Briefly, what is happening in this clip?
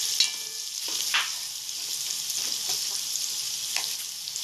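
Sliced onions, ginger and garlic sizzling in hot oil in a pot, stirred with a wooden spatula that scrapes and knocks against the pot again and again.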